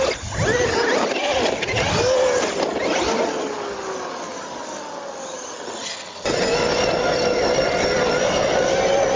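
Brushless electric motors of Traxxas X-Maxx RC monster trucks whining, the pitch rising and falling with the throttle, and one winding down in a long falling whine. About six seconds in there is an abrupt cut to a steady high motor whine over a hiss of dirt as an X-Maxx spins up in the dust.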